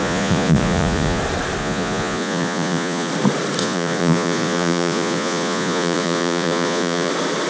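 Small mountain stream rushing steadily over rocks and a little cascade. A brief sharp tap sounds about half a second in.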